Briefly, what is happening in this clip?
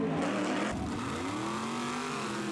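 Ford Bronco tuff truck's engine revving hard, its pitch swooping up and down again and again as the throttle is worked through a tough-truck obstacle run.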